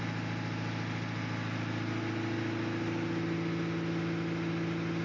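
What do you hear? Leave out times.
Tugboat engine-room diesel machinery, including a diesel generator set, running steadily: a loud, constant drone with a low hum that shifts slightly in pitch a couple of times.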